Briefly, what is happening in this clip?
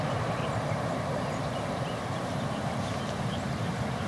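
Jet engines of a twin-engine widebody airliner climbing out after takeoff.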